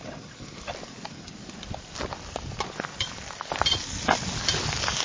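Sauerkraut frying in pork grease in a hot pan over a wood fire, sizzling, with a spatula scraping and knocking against the pan as it is stirred. The sizzle grows louder about halfway through.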